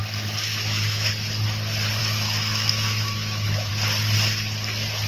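Small boat's engine running steadily with a low hum, with water rushing and splashing along the hull as the boat moves.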